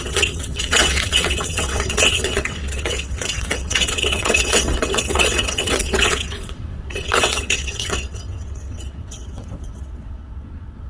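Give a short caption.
A plastic ball rolling and rattling around the circular tracks of a plastic tower-of-tracks cat toy as a kitten bats it. The rattling comes in long stretches.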